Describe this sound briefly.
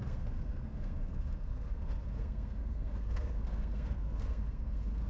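Scania R440 truck's inline-six diesel engine running under way with a deep, steady drone, mixed with tyre and road rumble on a snowy road.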